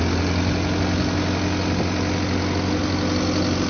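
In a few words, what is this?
diesel engine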